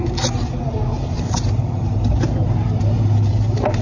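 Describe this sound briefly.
Knocks and clicks of a white PVC kitchen-sink drain trap being handled and worked loose, over a steady low motor hum.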